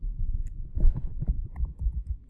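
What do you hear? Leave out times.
Computer keyboard clicking: a few scattered key or mouse clicks.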